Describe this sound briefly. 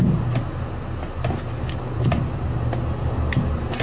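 Scattered light clicks and taps of hand work with a hot glue gun and metal trim, over a steady low hum.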